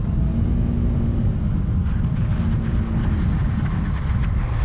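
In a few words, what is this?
motorcycle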